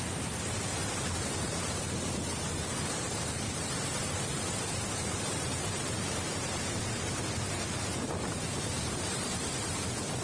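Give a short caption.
Mountain waterfall pouring onto rocks close by: a loud, steady rush of falling water.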